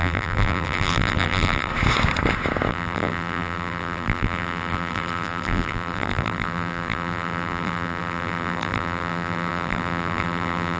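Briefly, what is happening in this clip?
Motorcycle riding over a rough dirt track with the bike-mounted camera: steady engine and wind noise, broken by knocks and rattles from bumps.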